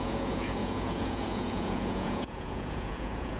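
Diesel engine of a backhoe loader running steadily. About two seconds in it cuts abruptly to a slightly quieter, steady engine noise.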